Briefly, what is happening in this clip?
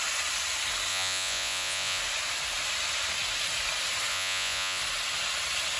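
Oxtail pieces sizzling steadily as they brown in a hot pot.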